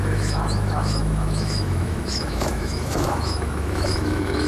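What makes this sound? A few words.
bird chirps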